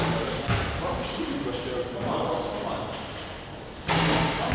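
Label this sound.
ball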